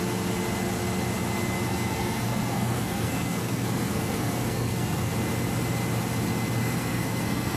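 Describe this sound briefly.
A 10 hp Rietschle VC 303 oil-lubricated rotary vane vacuum pump running with a steady low hum and a thin, steady high tone above it.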